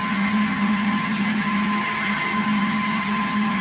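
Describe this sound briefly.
Cooling fans of a Huawei S6730 network switch running steadily as the switch boots after power-on: an even whir with a steady low hum note.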